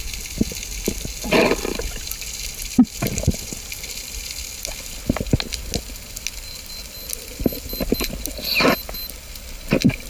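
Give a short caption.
Underwater sound picked up through a camera's waterproof housing: a low water rumble with scattered clicks and a few sharp knocks.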